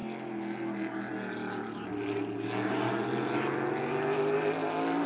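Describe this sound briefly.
Modified race car's V8 engine lapping a short oval: the engine note climbs on the straights and drops off into the turns, over and over.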